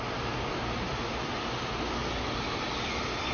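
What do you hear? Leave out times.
Taiwan High Speed Rail 700T train pulling out of the station and gathering speed past the platform.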